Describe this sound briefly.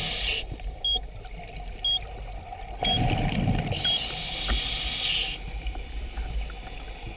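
Scuba regulator breathing underwater.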